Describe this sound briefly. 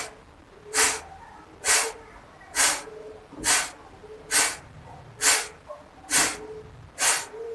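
Kapalbhati breathing.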